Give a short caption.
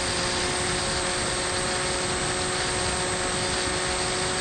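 Electric motor and propeller of a Bixler 2 RC plane running at a steady cruise, a constant whine of several tones, with air rushing past, as heard from a camera on board the plane.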